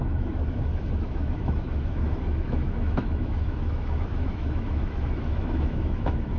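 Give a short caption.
Class 205 'Thumper' diesel-electric multiple unit running along the line, its English Electric diesel engine giving a steady, rapidly pulsing low rumble. Occasional sharp clicks from the wheels on the track.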